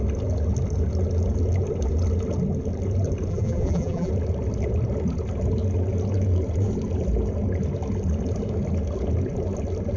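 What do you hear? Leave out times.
Flowing river water heard from below the surface: a steady, low, dull rush of current with a faint bubbling over the pebble bed.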